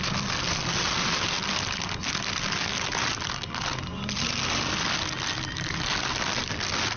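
Plastic produce bags of apples crinkling and rustling as they are handled and lifted, a dense crackle with many small sharp crinkles.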